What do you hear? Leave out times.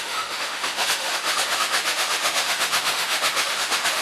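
Homemade shaker made of clear plastic bottles filled with plastic bits, pasta and glass, shaken rhythmically.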